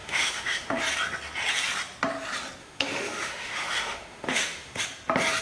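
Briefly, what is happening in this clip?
Wooden spoon scraping around a frying pan in repeated, irregular strokes, stirring water and sugar so the sugar dissolves for a syrup.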